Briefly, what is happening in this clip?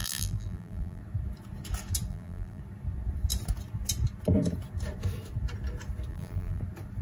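Handling noise from a plastic spray can and its clear plastic cap: scattered small clicks and taps.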